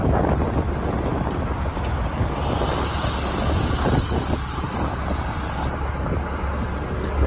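Diesel semi tractor with an end-dump trailer running as it drives slowly past close by, over the steady low rumble of heavy equipment at a dig site, with wind buffeting the microphone. A high hiss comes in from about two and a half to six seconds in.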